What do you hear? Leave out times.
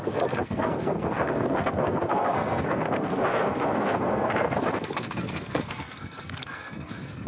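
Wind rushing over an action camera's microphone on a fast-moving mountain bike, with the clatter of tyres over dirt and loose stones and the bike rattling.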